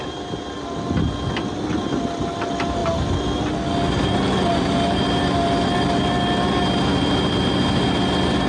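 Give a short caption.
Diesel engines of farm tractors and a JCB 3DX backhoe loader running steadily as the backhoe digs and loads soil, with a held pitched tone over the engine noise.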